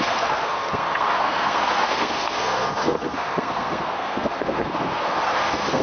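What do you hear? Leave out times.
City street traffic noise, a steady hum of cars on the road.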